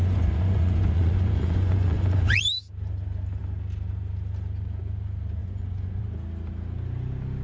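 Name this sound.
utility vehicle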